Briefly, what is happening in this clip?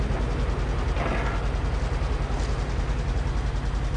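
Off-road recovery vehicle's engine idling steadily close by.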